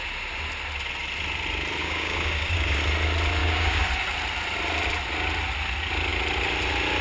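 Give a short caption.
Go-kart engine heard from the kart itself, its pitch rising and falling several times as it speeds up and slows through the lap, over a heavy low rumble.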